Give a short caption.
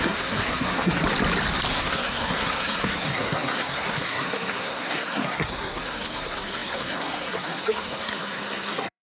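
Shallow mountain stream running over rocks.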